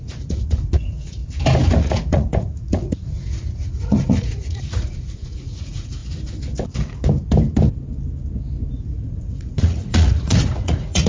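Gloved hands pressing and patting moist salt dough over a fish in a metal baking tray, with soft squishes, scrapes and light knocks on the tray. About nine and a half seconds in, a wood fire takes over, crackling with sharp, loud pops.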